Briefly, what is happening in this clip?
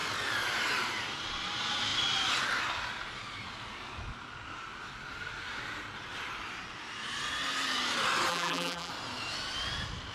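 Radio-controlled model cars running on a track, their motors revving up and down in overlapping rising and falling whines, with louder swells as they pass.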